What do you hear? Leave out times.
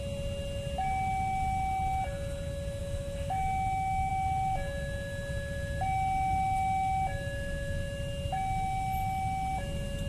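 Railway level-crossing alarm siren of the "Alarm Indonesia" type sounding while the crossing is closed.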